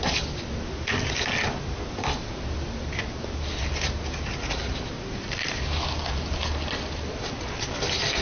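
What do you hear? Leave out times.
Saltine crackers being bitten and chewed, a string of sharp crisp crunches.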